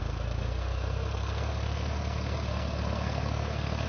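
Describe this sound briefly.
Sonalika DI-47 RX tractor's diesel engine running steadily while driving a Shaktiman rotavator, with the rotavator churning alongside.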